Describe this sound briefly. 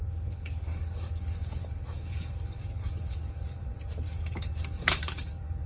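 A folding hex-key tool working the small Allen screw of a wire-retaining clip on a scooter's swing arm: light metal scraping and a few sharp clicks.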